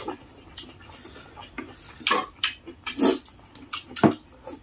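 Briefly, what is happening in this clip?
Close-miked eating sounds: lip smacks, chewing and wet squishes of rice and curry being mixed and eaten by hand, as a string of short, irregular clicks and smacks.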